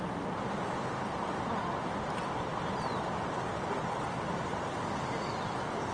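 Steady outdoor background noise, an even rumble and hiss with no change in level, with a faint click about two seconds in and two faint short high falling chirps a little later.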